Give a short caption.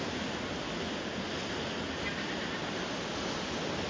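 Sea surf breaking and washing over a boulder shore, a steady rush.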